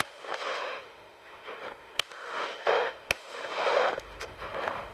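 Three shotgun shots fired at driven partridges, one right at the start and two more about a second apart in the middle.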